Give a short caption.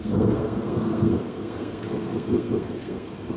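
Thunder.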